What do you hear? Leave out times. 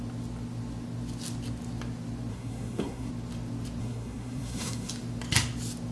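Hard alloy seal-engraving knife cutting into the face of a Changhua soapstone seal: a scatter of short scratchy scrapes.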